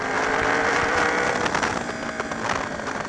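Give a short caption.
Honda VFR motorcycle's V4 engine running at road speed, its pitch rising and falling back several times as the throttle is opened and closed through the bends, under steady wind rush on the microphone.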